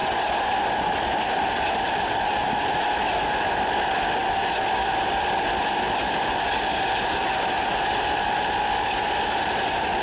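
GEC G315BZ traction motors of a British Rail Class 317 electric multiple unit whining at a steady pitch at speed, over the rumble of wheels on track, heard from inside the carriage.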